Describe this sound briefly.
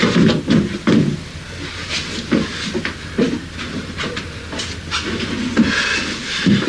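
A person panting, with irregular knocks and bumps throughout.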